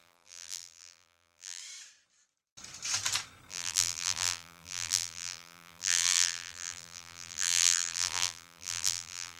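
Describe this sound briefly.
Lego Mindstorms NXT servo motors whirring in short repeated bursts, one after another with brief pauses, as the robot turns and flips a Rubik's Cube through its solving moves.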